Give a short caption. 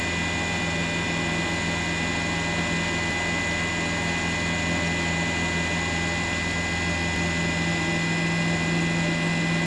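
A steady, unbroken hum with several thin steady tones above it.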